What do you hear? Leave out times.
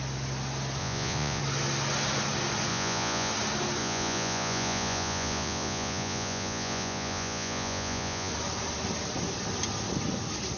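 Truck engine and road noise heard from inside the cab while driving at steady speed: a low engine drone over tyre noise.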